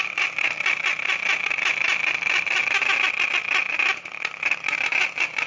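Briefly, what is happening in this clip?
A plastic bhopu (toy trumpet horn) is held in a motorcycle's exhaust silencer with the engine idling. The exhaust pulses blow its reed, giving a loud, high buzzing honk that stutters rapidly in time with the engine's firing.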